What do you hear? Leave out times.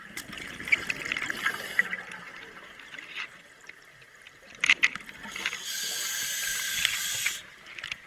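Scuba diver breathing through a regulator underwater: slow hissing inhalations and four bubbling bursts of exhaled air, with scattered sharp clicks throughout.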